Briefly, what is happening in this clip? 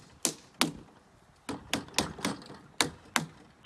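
Rubber mallet tapping an aluminum window frame down over the gasket on the edge of a double-pane glass unit.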